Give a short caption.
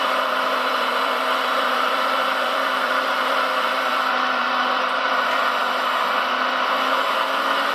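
Steady whir of a radio-controlled hydraulic construction model's electric pump and motors running, with no break or change in level.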